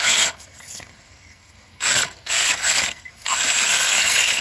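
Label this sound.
scraping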